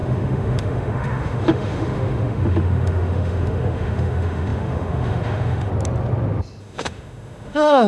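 A steady low droning hum with a few faint clicks. It cuts off suddenly about a second before the end, followed by a single sharp click.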